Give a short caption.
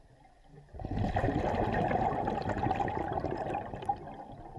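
Scuba diver breathing underwater through a regulator.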